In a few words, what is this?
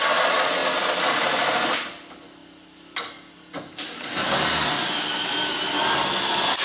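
power drill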